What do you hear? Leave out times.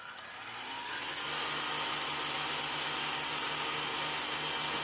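A quadcopter's four brushless motors spin propellers on the bench, throttled through Emax Simon 12A speed controllers by a servo tester, running with a high steady whine.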